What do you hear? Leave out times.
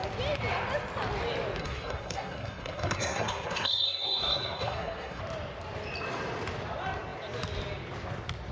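Basketballs bouncing on a wooden gym floor during play, amid indistinct shouting and chatter from players and onlookers in a large hall.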